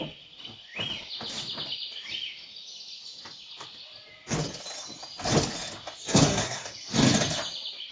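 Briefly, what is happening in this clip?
Birds chirping, with a series of sharp knocks.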